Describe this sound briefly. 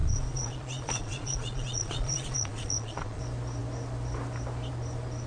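A cricket chirping outdoors.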